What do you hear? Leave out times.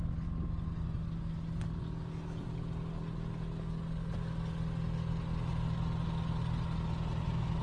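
Subaru Impreza's stock flat-four engine idling steadily through a Stromung dual-tip cat-back exhaust, a low even burble.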